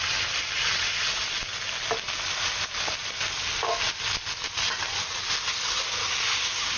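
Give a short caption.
Spice paste of garlic, shallots, chilli and belacan sizzling in hot oil in a steel wok as hot water is poured in, a steady hissing sizzle.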